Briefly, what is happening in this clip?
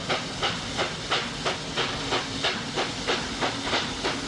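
Baldwin-built narrow-gauge steam locomotive chuffing as it pulls away.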